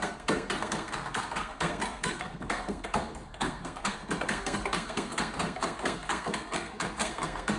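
A fast, steady run of sharp taps or clicks, about five a second.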